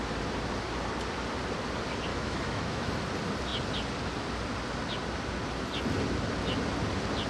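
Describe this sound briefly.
Steady wind and rain noise.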